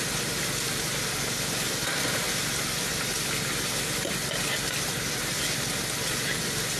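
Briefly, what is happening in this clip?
Water rushing steadily through a high banker sluice box over a steady low hum.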